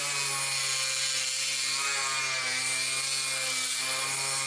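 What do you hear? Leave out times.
Dremel rotary tool running with its bit grinding inside the tail boom socket of an R/C helicopter frame, cutting a tapered hole parallel. A steady motor whine over a gritty cutting hiss, its pitch wavering slightly as the bit bites.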